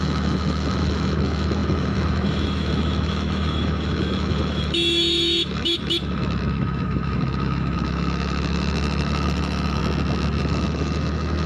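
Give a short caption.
Steady drone of a vehicle engine on the move.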